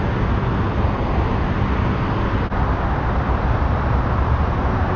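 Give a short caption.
Steady outdoor ambient noise, mostly a low rumble.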